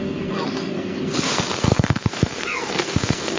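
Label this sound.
flame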